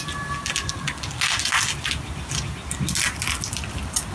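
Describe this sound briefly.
Duct tape being cut and peeled off by hand: a string of short crinkles, snips and rips at uneven intervals.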